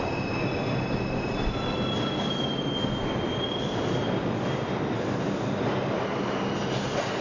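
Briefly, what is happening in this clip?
A 2 train of R142 subway cars rolling into an underground station and slowing to a stop.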